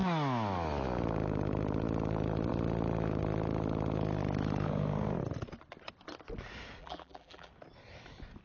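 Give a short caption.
Chainsaw coming in at idle.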